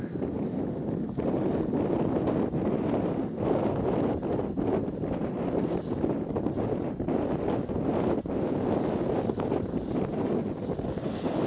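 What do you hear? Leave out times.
Wind blowing across the camera microphone.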